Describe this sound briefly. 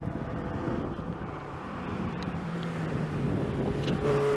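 Subaru Impreza WRX STI rally car's flat-four engine at full throttle on a gravel stage, its pitch climbing through the gears and dropping at each shift.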